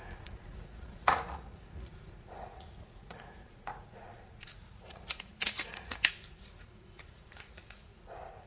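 Scattered clicks, taps and rustles of hands handling ingredient containers over a steel mixing bowl, with a sharp knock about a second in and a cluster of clicks around six to seven seconds, over a steady low hum.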